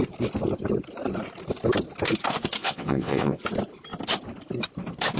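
Sharp metallic clicks and knocks of a stainless-steel wire kitchen basket being handled and fitted into a cabinet's slide channels. There is a cluster of them about one and a half seconds in, a single one a little past the middle and a few more near the end.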